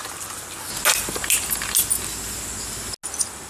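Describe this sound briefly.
Stainless steel tumblers and jug clinking.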